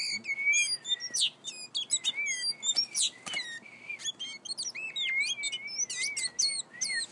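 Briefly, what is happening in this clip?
Oriental magpie-robin singing softly and almost without pause.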